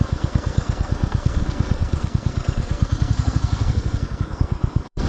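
Royal Enfield Meteor 350's single-cylinder engine running at low revs with a fast, even thumping beat. It cuts off abruptly near the end.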